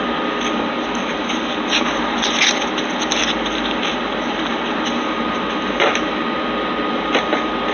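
Light handling of plastic ration food packets and peanut butter pouches: faint crinkles and a few short taps, the sharpest about two and a half and six seconds in, over a steady low hiss.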